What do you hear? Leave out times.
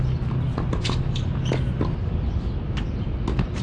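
Tennis balls being struck by rackets and bouncing on a hard court.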